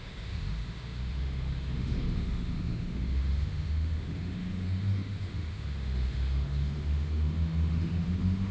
This month is almost thunderstorms every afternoon, birds sound, Thunderstorms, Traffic sound